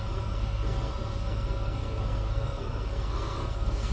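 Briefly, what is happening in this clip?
Fossil-preparation scribe running with a steady buzzing hum as its tip works the shale at the edge of a fossil leaf.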